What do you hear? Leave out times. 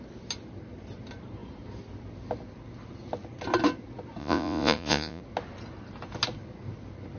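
Metal clinks and scrapes of an aluminium pressure cooker's lid being set on and locked shut.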